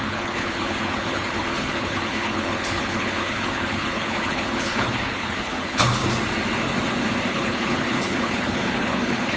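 A 30-inch Bullard Cutmaster vertical turret lathe running under power, giving a steady mechanical hum from its drive and gearing. A short clunk comes right at the start and another about five and a half seconds in.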